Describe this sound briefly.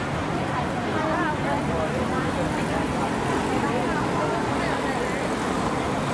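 Steady street ambience: road traffic running past, mixed with the chatter of many people's voices on a crowded pavement.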